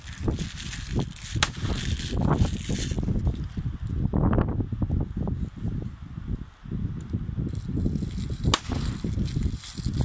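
Wind rumbling on the microphone, with rustling and a couple of sharp clicks from handling outdoors.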